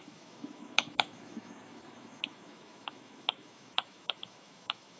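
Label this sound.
stylus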